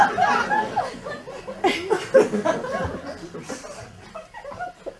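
Audience laughing, loudest over the first three seconds and dying away toward the end.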